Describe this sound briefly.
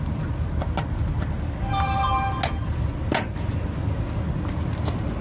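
Scattered clicks and knocks of hard plastic and metal parts being handled while a trailer light is fitted into its rubber grommet.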